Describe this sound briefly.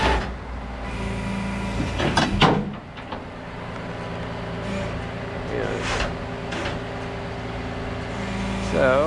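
Rollback tow truck running with its bed hydraulics, a steady pitched hum that swells and eases in stretches as the bed is worked.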